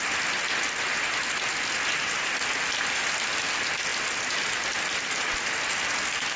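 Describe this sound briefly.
Heavy rain falling on wet concrete and puddles: a steady hiss of drops.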